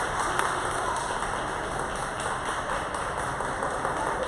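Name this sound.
crowd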